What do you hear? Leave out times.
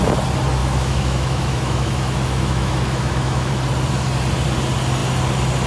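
Cessna 172's four-cylinder piston engine and propeller droning steadily at reduced approach power, heard inside the cabin under a constant rush of air.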